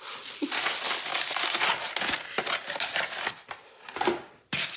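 Bubble wrap and packing paper crinkling and rustling as they are handled, with many small irregular crackles and a brief pause near the end.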